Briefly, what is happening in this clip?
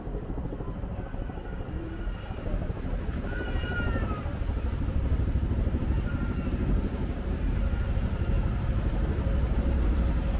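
Busy high-street traffic.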